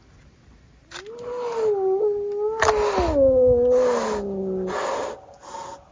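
A cat's long, drawn-out yowl lasting about four seconds, its pitch wavering and then sliding lower toward the end, with breathy noise mixed in. It is a cat's defensive call at a dog nosing close to it. A short breathy burst follows just before the end.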